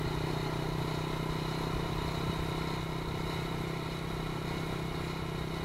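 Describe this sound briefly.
Motor scooter engine running at a steady speed, with wind rumbling on the microphone.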